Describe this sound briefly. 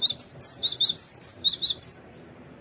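Cinereous tit (gelatik batu) singing.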